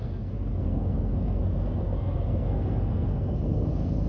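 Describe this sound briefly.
Boat under way.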